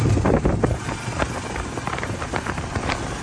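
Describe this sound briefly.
Engine of a small motor vehicle running as it rides along a street, a steady low drone with rattles and knocks from the body.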